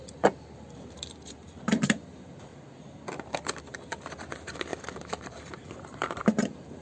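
Scattered plastic clicks and clacks from a Plarail toy train being handled and set on its plastic track, in short bursts a few seconds apart.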